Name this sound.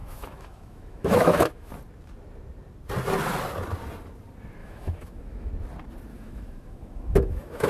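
snow shovel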